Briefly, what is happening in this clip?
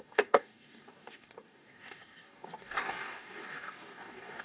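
Liquid sloshing as a pesticide mix is stirred by hand in a plastic bucket.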